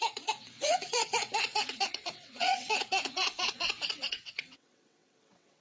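Baby laughing hard in quick, repeated bursts, cutting off suddenly about four and a half seconds in.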